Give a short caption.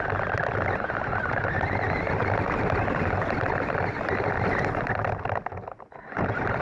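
Himoto 1:10 RC truck driving through grass, heard from a camera on the truck.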